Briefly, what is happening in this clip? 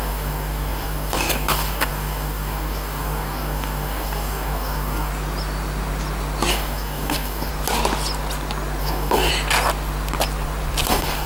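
Tennis rally on a hard court.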